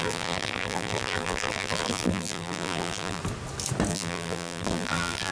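Hands dredging raw chicken drumsticks in a metal tray of flour: irregular soft pats and rustling of the flour, with scattered light taps and clicks.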